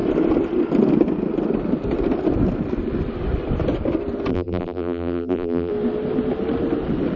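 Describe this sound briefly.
Navee N65 electric scooter riding along: a steady rumble of tyres on the road mixed with wind on the microphone, with occasional low knocks.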